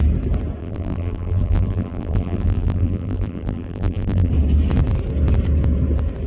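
A steady low rumble with many small sharp clicks scattered over it.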